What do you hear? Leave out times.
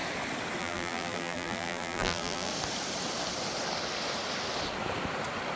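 Shallow rocky creek rushing over stones in riffles: a steady rush of water.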